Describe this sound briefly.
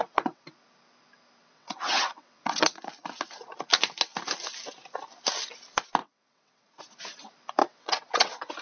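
A cardboard trading-card box being opened and a foil pack wrapper crinkled and torn, in irregular bursts of rustling and crackling with short pauses between.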